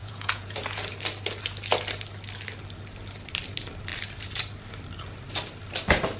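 Someone chewing food close to the microphone: a steady run of small crunching and clicking mouth sounds, with a louder crunch near the end.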